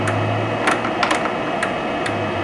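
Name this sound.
control knob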